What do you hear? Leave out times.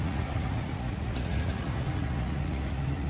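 Jeep engine running steadily at low revs, a deep even hum with no revving.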